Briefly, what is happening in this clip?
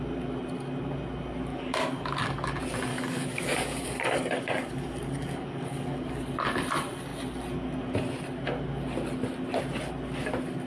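Hard parts of a manual meat grinder being handled: scattered light clinks and knocks, irregular and not a steady cranking rhythm, over a steady low hum.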